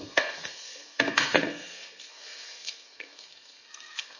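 Hands peeling a blanched clementine: the softened peel tearing and rustling off the fruit, with two louder bursts of handling noise, just after the start and about a second in.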